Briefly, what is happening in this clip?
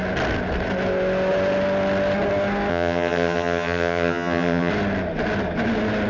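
Ferrari F430 GT2's V8 racing engine heard loud from inside the cockpit, climbing in pitch through several quick upshifts.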